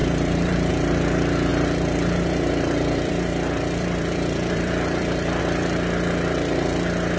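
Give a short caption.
Small engine-driven water pump running steadily under load, pumping water through a hose into a 1000-litre IBC tank, with water rushing from the hose outlet.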